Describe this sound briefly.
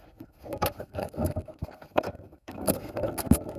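Hand tools and metal parts scraping, clinking and knocking while the retaining straps are fitted and bolted down over a car's petrol tank.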